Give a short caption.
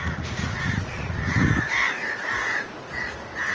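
Crows cawing repeatedly in short harsh calls, with a few soft low thuds as taro leaves are handled on the ground.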